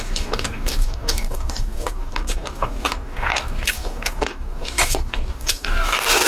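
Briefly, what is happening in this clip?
Close-miked crunching and chewing of a deep-fried rice-stuffed chicken wing with crispy skin: a steady run of small crackly crunches.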